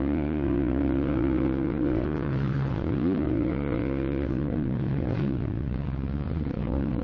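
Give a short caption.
Two-stroke motocross bike ridden hard: the engine revs up and drops back again and again, climbing sharply in pitch as it accelerates out of turns and backing off between.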